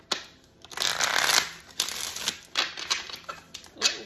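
A deck of tarot cards being shuffled by hand: a sharp snap early, a dense riffling rush around the one-second mark, then a run of short card clicks and taps.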